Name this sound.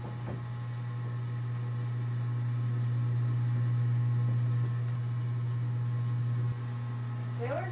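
drone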